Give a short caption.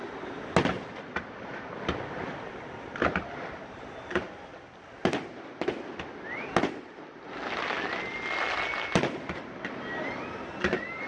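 Aerial fireworks display: a steady run of sharp bangs from bursting shells.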